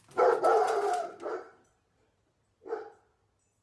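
Small dog barking: one long, drawn-out bark starting about half a second in, then a short second bark near the end.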